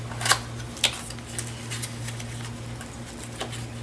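A small cardboard parts box being handled and its flap opened: two sharp clicks in the first second and a fainter one near the end, over a low steady hum.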